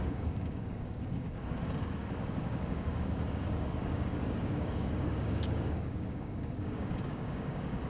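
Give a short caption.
Scania R560's V8 diesel pulling hard with an empty trailer, revs climbing in each gear and dropping back at four manual gear changes. A faint whistle climbs with the revs in each gear.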